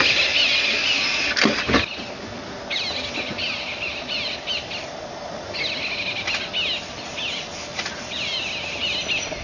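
Birds chirping in the open, their high rapid phrases coming in bursts every few seconds. One sharp click, the loudest sound, comes about one and a half seconds in.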